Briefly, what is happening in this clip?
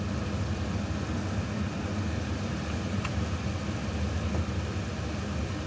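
Steady low rumble from the stovetop as a pan of tomato sauce simmers.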